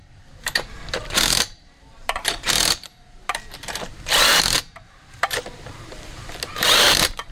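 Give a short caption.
Cordless impact wrench hammering on wheel lug nuts in about ten short bursts with brief pauses between, nut after nut, tightening the wheel back on after the brake job.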